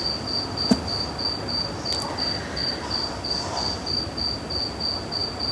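A faint cricket chirping steadily, about three chirps a second, with one soft click about half a second in.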